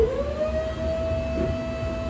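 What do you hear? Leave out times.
Small electric motor of a barber's tool switched on.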